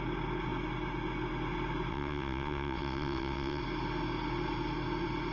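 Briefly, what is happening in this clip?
Hobby CNC lathe spindle turning an aluminium bar at 2500 RPM, a steady multi-tone whine, while a Becker diamond insert takes a light 0.001-inch finishing cut.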